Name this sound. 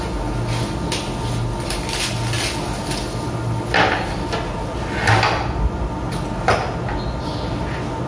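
knocks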